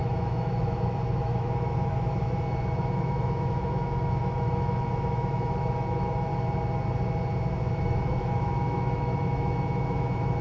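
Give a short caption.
MAN NL 223 city bus's six-cylinder diesel engine and drivetrain running at a steady, unchanging pitch, with a thin steady whine above the engine note.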